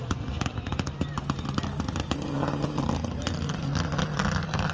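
Rally car engine running as the car drives away on the stage, with many sharp cracks and pops over it.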